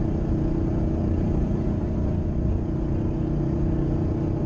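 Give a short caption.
Turbocharged 1988 Chevrolet Caprice engine pulling the car along the road, heard from inside the cabin.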